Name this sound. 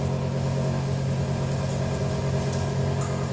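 water tap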